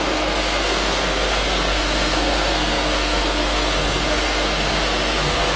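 Audi S4 idling steadily in an enclosed garage: an unchanging low hum under a hiss.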